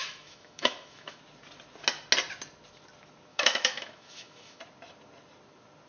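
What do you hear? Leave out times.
Homemade hand-held hole punch working on a thin sheet-metal body panel: about eight sharp metallic clacks at uneven intervals.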